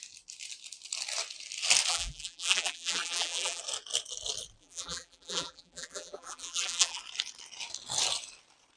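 Clear plastic saree packaging crinkling and crackling as a wrapped saree is pulled from a stack of packets and handled. The crackle is irregular and stops about eight and a half seconds in.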